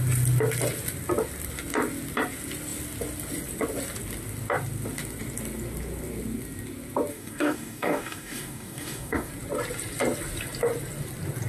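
Julienned ginger frying in oil in a nonstick pan with a light sizzle, stirred with a wooden spatula that knocks and scrapes against the pan at irregular moments.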